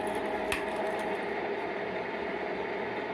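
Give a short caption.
A 1616 metal lathe running while a large twist drill bores into a spinning metal backplate blank.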